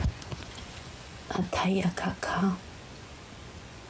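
A woman's soft, half-whispered syllables about halfway through, after a faint click near the start; otherwise quiet room tone.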